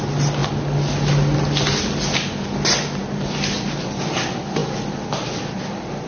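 Scattered scuffs, rustles and a few light knocks around a basketball and dog on a tile floor, over a low steady hum that fades out about one and a half seconds in.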